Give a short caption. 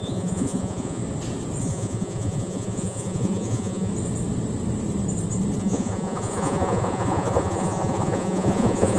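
Insects chirring steadily in the background.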